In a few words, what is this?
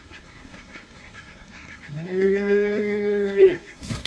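cow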